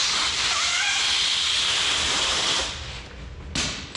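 Compressed air hissing from a blowgun, likely blowing out a diesel injector line. It stops about three seconds in, followed by two sharp clicks.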